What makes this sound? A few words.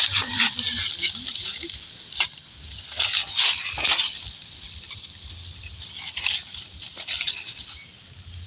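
plant picking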